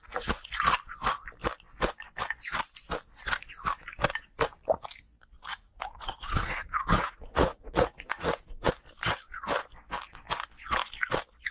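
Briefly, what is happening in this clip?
Ice cubes coated in green powder being bitten and chewed close to the microphone. Rapid crunches come in bursts.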